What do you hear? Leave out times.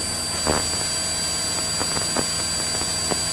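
Steady cabin noise of a single-engine propeller aircraft in cruise: an even hiss over a low engine drone, with a thin high steady whine.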